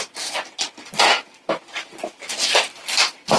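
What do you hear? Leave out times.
Plastic shrink-wrap crackling and tearing in irregular bursts as it is peeled off a cardboard game box.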